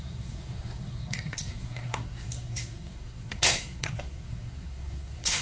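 Small clicks and clatters of a metal hard-drive casing and hand tools being handled on a table, with two louder clatters about two thirds of the way in and near the end, over a steady low hum.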